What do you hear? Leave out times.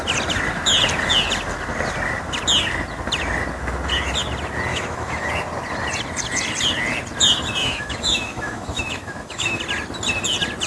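A colony of purple martins calling from their martin houses: a dense, continuous stream of short chirps and chattering notes.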